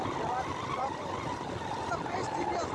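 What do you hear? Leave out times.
Motorcycle riding along a desert track: a steady rush of wind buffeting the microphone over the engine and tyre noise.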